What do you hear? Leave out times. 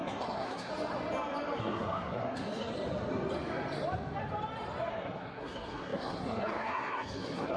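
Basketball game sound in a gymnasium: a ball bouncing on the court amid the voices of players and spectators, echoing in the hall.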